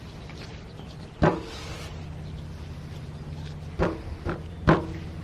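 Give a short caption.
Gloved hands working styrofoam-and-acetone slime against a metal tabletop: five sharp knocks, most with a brief metallic ring, over a steady low hum.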